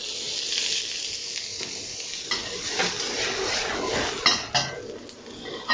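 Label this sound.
frying pan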